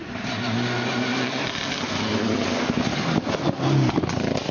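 Subaru Impreza rally car's flat-four engine under hard acceleration, getting louder as the car approaches and passes close by about four seconds in. Sharp cracks come in a cluster near the loudest point.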